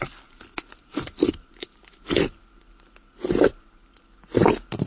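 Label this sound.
slime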